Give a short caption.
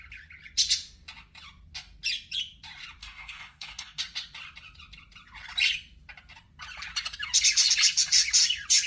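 Budgerigars chattering.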